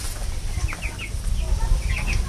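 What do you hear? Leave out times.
Layer chickens fighting.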